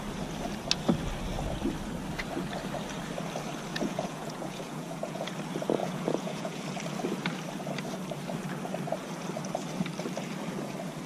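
Water lapping around a kayak, with scattered light clicks and knocks.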